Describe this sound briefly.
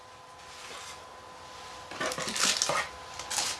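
Unboxing handling noises: packaging rustling in bursts, and a few sharp knocks as the plastic decoder and its remote are set down on a wooden table and items are taken from the cardboard box. A faint steady hum runs underneath.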